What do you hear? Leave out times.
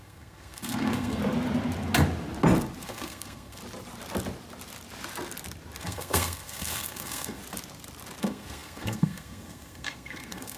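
Handling noises in a small room.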